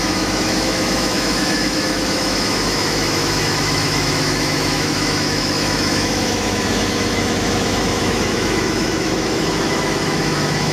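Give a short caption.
2016 Paccar MX13 inline-six diesel engine being started on a run stand.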